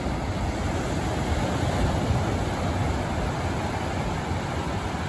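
Big ocean surf breaking and washing up the shore in foam: a steady rush of noise with a deep rumble underneath, swelling a little around the middle.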